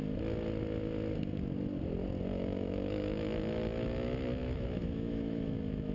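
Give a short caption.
Dirt bike engine heard from on board while riding a trail, its pitch rising and falling repeatedly as the throttle opens and closes through the gears.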